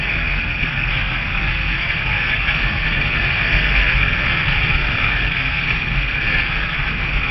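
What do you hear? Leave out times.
Vehicle driving on the road.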